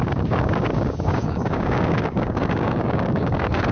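Strong wind buffeting the phone's microphone, a loud, continuous rumbling noise that swells and dips.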